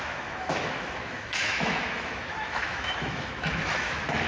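Ice hockey play along the rink boards: a sharp knock under a second in and another about a second later, then lighter knocks and scraping of sticks, skates and puck.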